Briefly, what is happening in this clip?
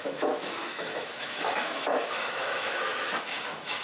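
A quick run of short knocks and rubs as glued wooden box parts are handled and fitted together.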